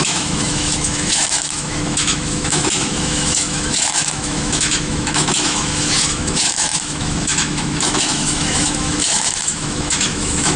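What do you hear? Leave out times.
Signode semi-automatic strapping machine running: a steady motor hum under repeated sharp clicks and clacks as it feeds, tensions, seals and cuts strap around cardboard boxes.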